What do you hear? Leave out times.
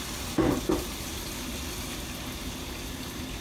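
Gas stove burner hissing steadily with its flame on.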